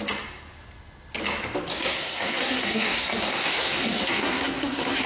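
Square wooden bass recorders played with extended techniques: a few soft clicks, then from about a second and a half in a dense clatter of key clicks over breathy air noise, with a few low held tones.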